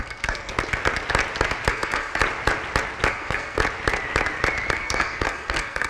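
Audience and panel applauding, with many sharp individual hand claps standing out above the general clapping.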